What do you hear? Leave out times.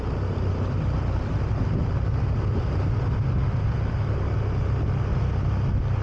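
Honda Beat scooter's single-cylinder engine running steadily while riding through traffic, heard from the rider's seat with a constant low road-and-wind rush over it.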